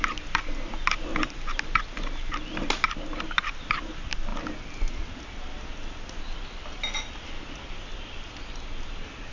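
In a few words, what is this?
clicks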